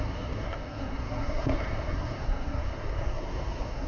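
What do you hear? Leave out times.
Sharp clicks and knocks of someone climbing into a car's driver seat and handling the door and cabin.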